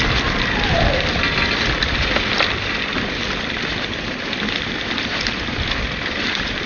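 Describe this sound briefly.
Wind buffeting a phone's microphone over the steady rolling noise of riding along a brick-paved street.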